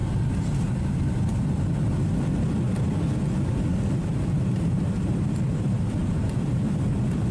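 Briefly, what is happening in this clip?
Cabin noise inside a Boeing 757-200 rolling on the ground just after landing: a loud, steady low rumble of engines, airflow and wheels.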